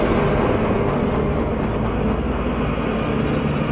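Steady, even rumbling noise on the soundtrack of building-collapse footage, played back through a screen share.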